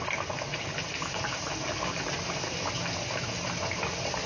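Puri dough deep-frying in hot oil in a wok: a steady sizzle full of small, quick crackling pops.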